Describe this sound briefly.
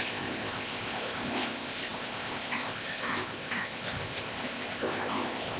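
Forest insects droning, a steady high-pitched whine over a dense hiss.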